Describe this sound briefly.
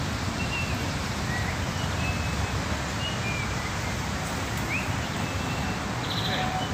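Outdoor park ambience: a steady wind rumble with small birds chirping now and then, short chirps and quick trills.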